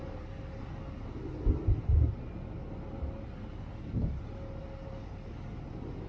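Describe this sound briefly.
Large passenger ferry under way: a steady low rumble from its engines and the churning water, with a faint steady hum and a few short low thumps.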